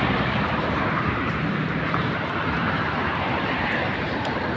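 Steady, even roar of distant engine noise, with faint low hums and no distinct events.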